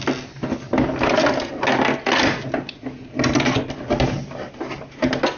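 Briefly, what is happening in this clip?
Plastic clicks, knocks and scrapes of an RC tank's plastic hull being handled and taken apart, ending with the upper hull lifted open.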